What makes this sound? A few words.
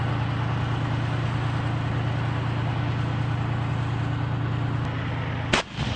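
tank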